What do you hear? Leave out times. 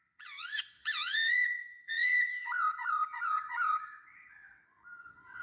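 Masked laughingthrush singing in bouts: loud runs of rapid, sharply falling whistled notes, with softer chattering notes between the runs and short pauses.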